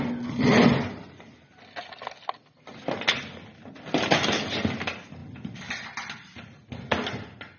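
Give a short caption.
Corded electric drill driving a self-drilling tek screw into corrugated metal roofing sheet.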